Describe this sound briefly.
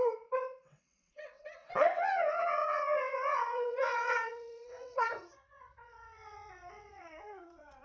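Catahoula Leopard Dog howling. A long, loud howl slides down in pitch and trails off.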